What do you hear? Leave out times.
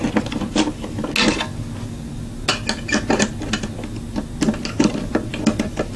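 Irregular small metallic clicks and scrapes of an Allen key turning the mounting screws of a Cooler Master V6GT CPU cooler, with a few louder clacks.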